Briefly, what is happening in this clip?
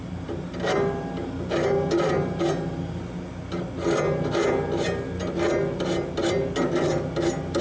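A hand file rasping back and forth between the teeth of a steel sawmill band blade, scraping sap and dirt off the tooth faces to clean them for grinding.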